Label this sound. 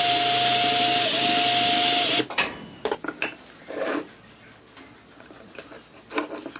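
cordless drill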